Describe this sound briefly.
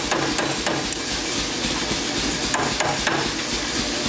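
Power hammer ram striking red-hot mild steel in a rapid, steady run of blows, drawing out the bar through the tooling dies.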